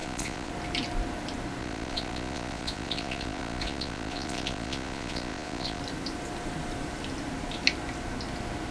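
Oyster and scallop fritters deep-frying in a wok of hot oil: a steady sizzle with many small crackles and pops scattered through it.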